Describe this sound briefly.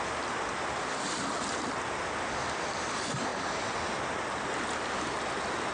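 Small waves of a calm sea washing steadily onto a sandy beach, with wind. There are a few brief louder gusts.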